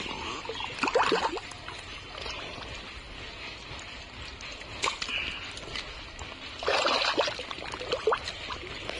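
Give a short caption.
Thick watery mud sloshing as a man wades and gropes through it by hand for fish.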